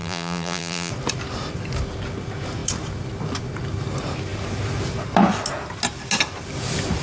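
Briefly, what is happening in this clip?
People eating a meal: chewing and crunching, with small clinks of chopsticks against dishes.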